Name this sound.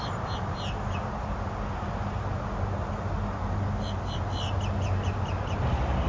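bird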